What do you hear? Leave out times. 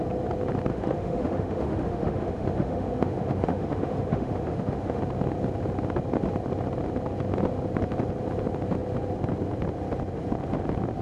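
BMW R 1200 GS boxer-twin engine running under way at a steady, slowly drifting note, with wind rushing over the bike-mounted camera's microphone.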